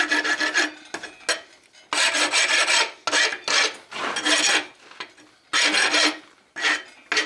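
A hand rasp drawn across red-hot tool steel (hot rasping), filing off the rag (burr) left from forging. It sounds as about seven rough scraping strokes, each under a second long, with short pauses between them.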